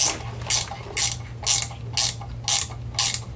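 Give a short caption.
Ratcheting wrench being worked back and forth on a 9/16 nut at the axle-housing flange.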